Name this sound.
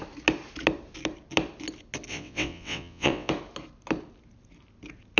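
cutlery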